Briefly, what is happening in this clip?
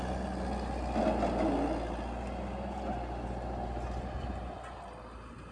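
Massey Ferguson 275 tractor's four-cylinder diesel engine running steadily as it pulls a disc harrow through scrub.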